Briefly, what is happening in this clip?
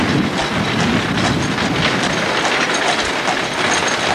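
Horse-drawn carriage on a paved street: a horse's hooves clopping and the carriage wheels rolling and rattling, many small clicks over a steady noisy rush.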